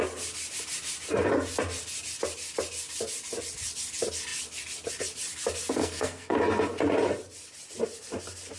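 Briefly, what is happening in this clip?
Hand wet-sanding of Harley-Davidson motorcycle fenders with an abrasive pad: a steady scratchy rubbing of strokes over the painted metal.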